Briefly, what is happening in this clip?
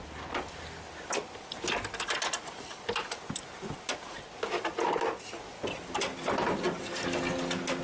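Hands and tools working on an aluminium cockpit panel: scattered sharp clicks and metal knocks as it is unfastened and handled.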